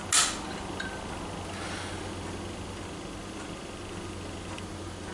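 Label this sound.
light switch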